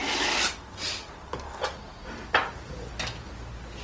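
Oil-painting brush rubbing paint onto a stretched canvas in a series of short strokes. The longest stroke comes right at the start, and there is a sharper tap about two and a half seconds in.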